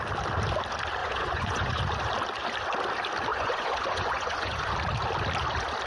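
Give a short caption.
A thin stream of water pouring from a small tube, splashing steadily onto plastic toy animals and into a shallow puddle on sand, with irregular low rumbles now and then.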